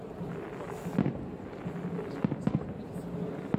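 Aerial fireworks shells bursting overhead: four sharp booms at uneven intervals, two of them in quick succession.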